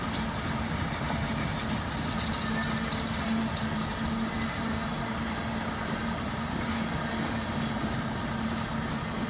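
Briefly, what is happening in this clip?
Freight train cars rolling past at a grade crossing: a steady rumble and clatter of steel wheels on rail, with a constant low hum underneath.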